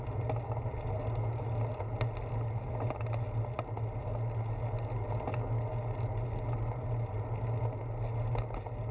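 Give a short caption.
Steady low rumble of a bicycle rolling over pavement, picked up through a handlebar-mounted GoPro Hero 4 as road vibration and wind noise, with scattered small knocks from bumps.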